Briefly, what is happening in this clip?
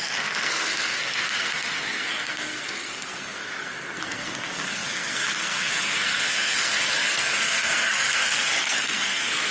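N scale F40PH model locomotive running on the layout's track.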